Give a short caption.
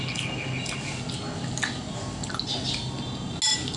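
Metal spoon and fork clinking against a ceramic bowl while eating, a few sharp clinks spread out.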